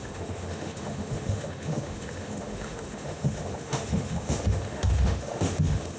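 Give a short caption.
Carrots boiling in a covered aluminium pot on a gas stove: a steady faint bubbling hiss.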